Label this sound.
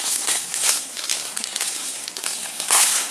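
plastic packaging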